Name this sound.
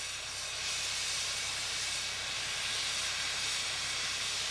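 steam snowplow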